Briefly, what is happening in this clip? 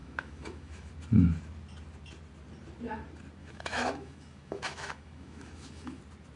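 Metal putty knife scraping over gypsum joint compound at the corner joint of a gypsum cornice, in short irregular strokes that clean off the excess and follow the moulding's profile.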